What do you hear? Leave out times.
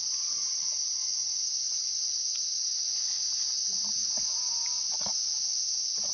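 Steady high-pitched drone of an insect chorus, unbroken throughout, with a few faint scattered rustles and clicks beneath it.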